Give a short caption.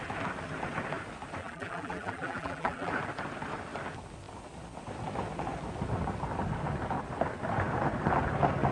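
Stormy night on a film soundtrack.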